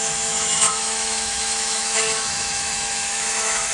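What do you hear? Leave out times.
CNC router spindle running at a steady high-pitched whine as a small end mill carves a spiral rope twist into a wooden baluster.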